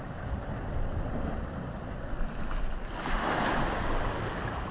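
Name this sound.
waves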